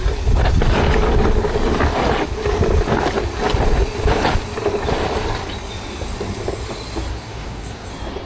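ProPain Ekano 2 mountain bike ridden over a rocky trail: tyre rumble with many knocks and rattles as the wheels and frame strike rocks. The clatter is busiest in the first five seconds and eases off after that.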